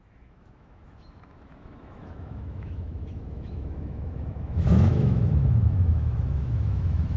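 A car's low engine rumble fading in from silence. About five seconds in there is a loud whoosh as a vehicle goes by, its engine note falling in pitch, and then a steady low engine rumble.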